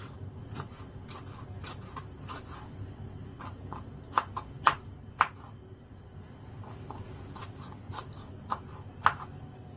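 Kitchen knife cutting a tomato into chunks on a plastic cutting board: a run of irregular sharp taps as the blade meets the board, loudest in a cluster around the middle and once more near the end.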